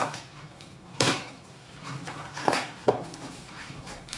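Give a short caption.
Plastic strapping bands on a cardboard box being cut and pulled free, with the box handled: an irregular series of sharp clacks, snaps and rustles.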